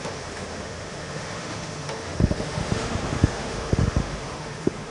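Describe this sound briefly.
Police van engine idling steadily.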